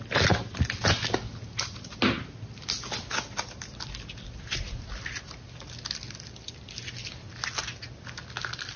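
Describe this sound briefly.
Soft, sticky slime being squeezed and kneaded by hand, giving irregular crackles, clicks and squelches.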